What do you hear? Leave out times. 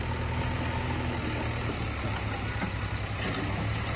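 Diesel engine of a JCB backhoe loader running at work.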